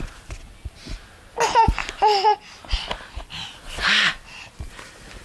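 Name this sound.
baby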